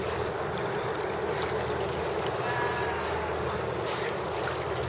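Steady wind on the microphone mixed with choppy water lapping around a kayak.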